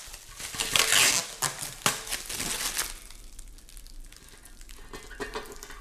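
Protective plastic film being peeled by hand off a corrugated metal raised-bed panel, crackling and crinkling in bursts; the film is stuck on tight. It is loudest about a second in and dies down to quieter handling after about three seconds.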